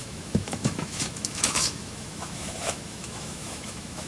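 Hairbrush drawn through long, fine hair: a few faint, soft, scratchy rustling strokes in the first three seconds.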